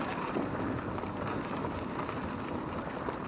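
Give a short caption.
Mountain bike rolling fast down a dirt and gravel trail.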